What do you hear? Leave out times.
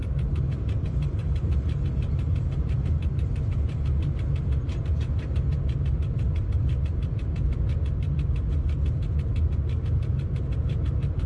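Steady low rumble of a freight locomotive running slowly, heard from inside the cab.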